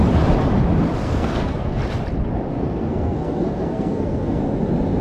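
Ocean surf breaking and washing over a shallow reef close by, swelling briefly about one and a half seconds in, with wind buffeting the microphone.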